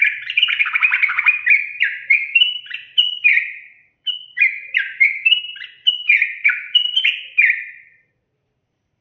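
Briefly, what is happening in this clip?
Yellow-vented bulbul singing: fast runs of warbling notes that rise and fall in pitch, in three long phrases separated by brief pauses.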